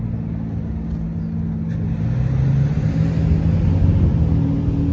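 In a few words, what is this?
engine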